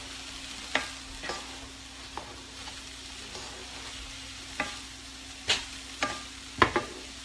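Food sizzling faintly in a frying pan while a utensil clinks and knocks against the cookware about nine times, the loudest knock about six and a half seconds in, over a steady low hum.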